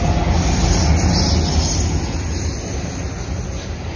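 Freight train rolling past on the rails, a steady rumble that fades away over the second half.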